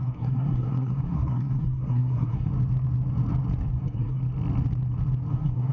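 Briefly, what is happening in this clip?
Strong wind buffeting the microphone of a bicycle-mounted camera during fast riding: a loud, steady low rumble.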